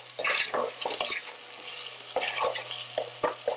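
Diced onion and green chilies sizzling in hot oil in a pot while a wooden spoon stirs them in irregular strokes. The sizzle gets louder about half a second in.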